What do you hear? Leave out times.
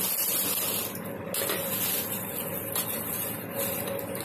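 Thin clear plastic bag crinkling and rustling as hands unwrap a doll and slide it out.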